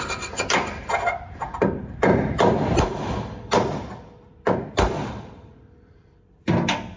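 Hammer striking the end of a screwdriver used as a drift against a steel part of a car's underside tubing: a dozen or so sharp metal taps, about three a second, that thin out and stop after about five seconds. The part is being tapped in a little at a time to nudge it into position.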